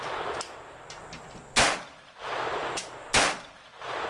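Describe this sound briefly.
Phoenix Arms HP22A .22 LR pistol firing.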